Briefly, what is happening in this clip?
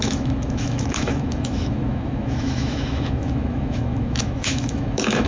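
Desk handling sounds from annotating a book by hand.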